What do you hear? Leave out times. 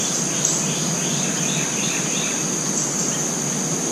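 A steady high-pitched drone of insects.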